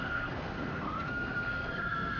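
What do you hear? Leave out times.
Vekoma suspended looping coaster train running at speed: a steady heavy rush of wind on the microphone and rumble from the train on the track, with riders screaming in several wavering, drawn-out yells throughout.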